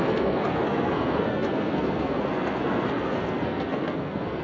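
Large port warehouse fire heard from a distance: a loud, steady rumbling roar, with a few faint crackles over it.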